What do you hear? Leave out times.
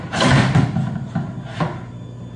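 Knocks and crackles of a clear plastic jar as a heated awl is pressed through its wall to melt holes.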